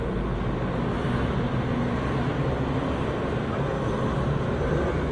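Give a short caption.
Street traffic ambience.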